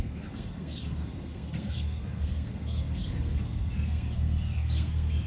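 Small birds chirping repeatedly in quick, short rising and falling notes, over a steady low rumble.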